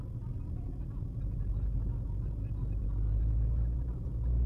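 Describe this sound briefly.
Cabin road and engine rumble of a moving Maruti Suzuki WagonR: a steady low drone that swells and eases a few times.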